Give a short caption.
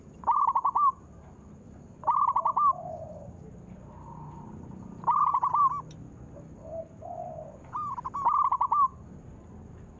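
Zebra dove (perkutut) cooing.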